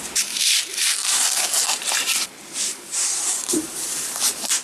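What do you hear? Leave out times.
Plastic protective film and tape crinkling and rustling as they are peeled by hand off a polished metal hammer head, in a run of short scratchy strokes.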